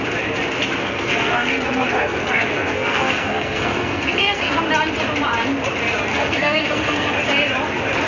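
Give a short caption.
Interior noise of a moving bus: a steady drone of engine and road, with indistinct voices of other passengers chattering underneath.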